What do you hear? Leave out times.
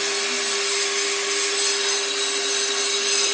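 Brake lathe turning a brake drum, its motor humming at a steady pitch while the cutting tool scrapes metal from the drum's braking surface.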